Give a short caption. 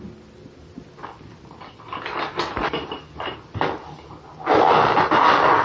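A fabric pencil case being handled and unzipped: scattered rustles and clicks.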